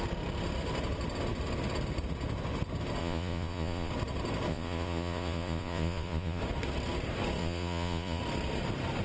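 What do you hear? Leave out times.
Rental go-kart engine running at high revs out on track, heard from onboard over wind and road noise.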